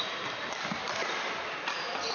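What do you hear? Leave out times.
Busy badminton hall: scattered racket-on-shuttlecock hits and brief squeaks of shoes on the wooden court floor from games on several courts, over a steady echoing background of people.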